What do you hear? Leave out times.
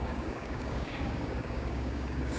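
Outdoor street ambience: a steady low rumble of wind on the microphone and passing traffic.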